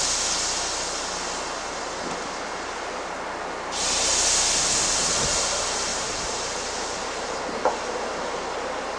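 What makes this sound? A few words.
liquid on hot metal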